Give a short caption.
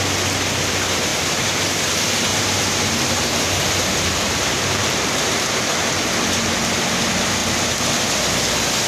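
Heavy rain pouring down on a street, a dense, steady hiss. Now and then a low engine hum rises from vehicles driving through the wet road.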